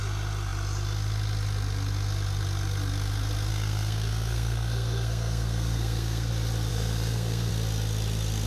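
Massey Ferguson 241 DI tractor's three-cylinder diesel engine running steadily under load while pulling a disc plough through the soil, a constant low drone.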